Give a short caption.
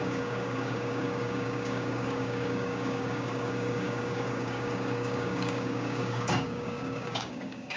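Metal lathe running steadily, spinning a hone held in its 6-jaw chuck.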